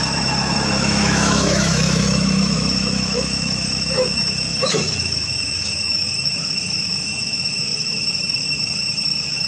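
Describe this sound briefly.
Steady, high-pitched drone of insects.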